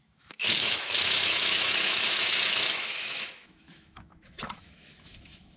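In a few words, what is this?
impact driver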